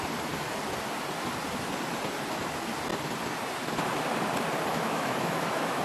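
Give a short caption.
Shallow rocky stream running steadily, an even rushing of water.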